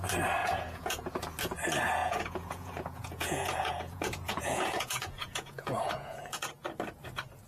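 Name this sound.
wiring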